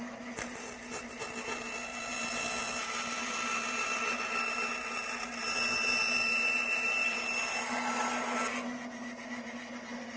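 Band saw with a half-inch blade running with a steady hum and whine while it cuts a curve in a wood blank; the cutting grows louder from about two seconds in and eases off near the end.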